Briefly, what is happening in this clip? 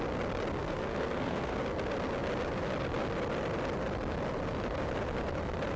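Kolb Mark III ultralight's pusher engine and propeller running steadily in cruise, a loud constant drone mixed with wind rushing over the microphone.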